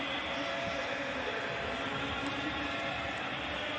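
Steady stadium background noise: an even wash of venue ambience with no distinct events.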